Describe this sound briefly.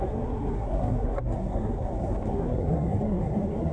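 Pickup truck towing a loaded utility trailer, driving along: a steady low rumble of engine and road noise, picked up by a camera mounted on the back of the truck.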